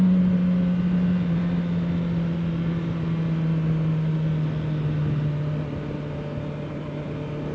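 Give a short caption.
Honda CBR650R's inline-four engine on the move.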